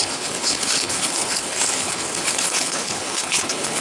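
Handling noises of cotton fabric being folded and pressed against a styrofoam egg: soft rustles and scattered light clicks, with a louder brief rattle at the very end.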